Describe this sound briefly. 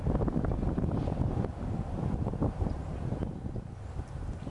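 Wind buffeting the camera's microphone.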